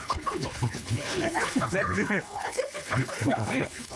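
People talking, with a little chuckling.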